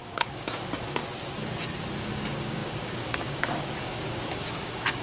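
A few sharp clicks and knocks of serving utensils against metal pots: a plastic rice paddle scraping a rice-cooker pot and a slotted metal ladle on a pot of braised cabbage. Under them runs a steady low background hum.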